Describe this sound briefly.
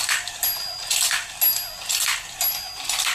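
Battery-powered toy domino train laying plastic domino tiles as it drives.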